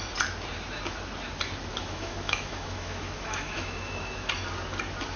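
Mouth and hand sounds of eating fried gourami fish by hand: irregular small clicks and smacks of chewing, over a steady low hum.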